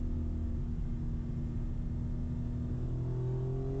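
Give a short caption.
A 1992 Acura NSX's V6 engine, heard from inside the cabin, pulling hard through the gears. The pitch climbs steadily and falls sharply at each of several upshifts.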